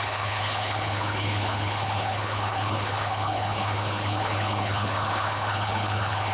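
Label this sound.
car polisher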